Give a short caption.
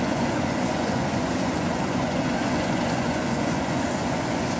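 Steam tank locomotive in a railway yard.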